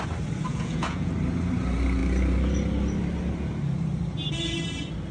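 A steady low motor drone that swells briefly in the middle, with two sharp metallic clicks near the start and a short metallic scrape near the end as a small engine's sheet-metal muffler is handled and fitted.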